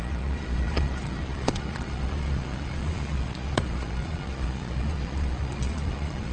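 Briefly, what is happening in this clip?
Steady city rain with a low traffic rumble underneath and a few sharp clicks.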